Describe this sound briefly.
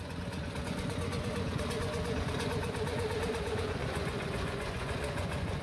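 Single-cylinder hot-bulb two-stroke tractor engines running with a rapid, even beat.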